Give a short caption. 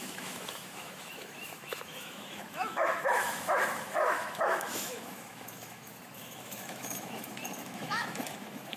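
Dog barking.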